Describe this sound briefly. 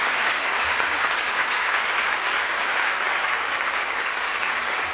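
Audience applauding.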